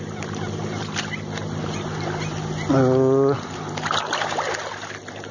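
A man's voice making one drawn-out, wordless hesitation sound of about half a second, around two and a half seconds in, over a faint steady low hum.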